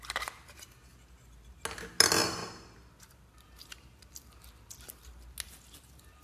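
Clicks and clacks of a hard plastic slime container being opened and handled, the loudest a sharp clack about two seconds in, with softer clicks around it.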